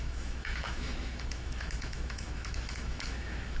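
Keys being pressed on a TI-84 Plus graphing calculator: a run of about ten light clicks spread over three seconds.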